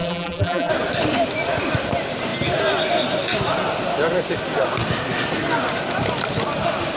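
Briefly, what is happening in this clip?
Futnet ball being kicked and headed back and forth.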